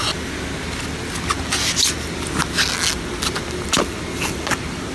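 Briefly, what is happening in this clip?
Brown clay-mixed slime being squished and stretched by hand, giving scattered sharp pops and clicks.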